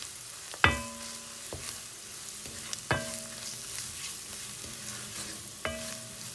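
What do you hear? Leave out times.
Onions, masala and tomato paste frying with a steady sizzle as a wooden spoon stirs them round a cast-iron pot.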